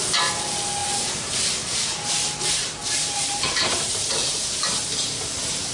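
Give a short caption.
Green beans and sweet corn sizzling in a stainless steel wok while a metal ladle stirs and scrapes them.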